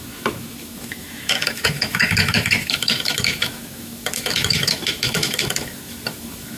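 Two bursts of rapid light clicking and rattling, each about one and a half to two seconds long, with a single soft knock about half a second in.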